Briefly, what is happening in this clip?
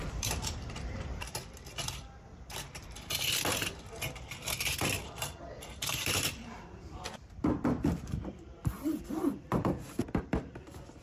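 Hands handling toy cars and their packaging: a run of sharp clicks and light knocks of small die-cast cars and plastic, with scraping and rustling as a boxed model car is taken out of its box.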